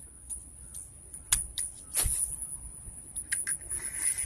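Spinning fishing reel being handled and cranked during a retrieve: a few sharp clicks and knocks, the loudest about one and a half seconds in, over a steady high-pitched whine.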